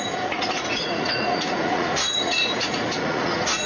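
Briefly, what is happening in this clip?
Blacksmith's hand hammer striking red-hot iron on an anvil, each blow ringing metallically.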